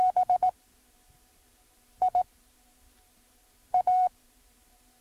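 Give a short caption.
Morse code sent as a single steady pitched tone at slow novice speed.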